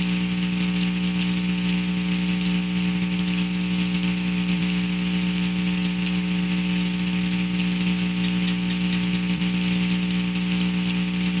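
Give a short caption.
An even hiss of steady rain under a constant low electrical buzz, which is the loudest part and keeps the same pitch throughout.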